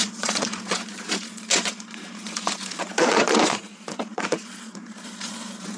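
Plastic gasket-kit packet crinkling and rustling as it is opened and handled, with scattered small clicks and knocks, and a louder bout of rustling about three seconds in. A steady low hum runs underneath.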